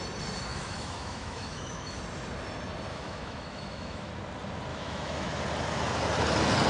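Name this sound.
freight train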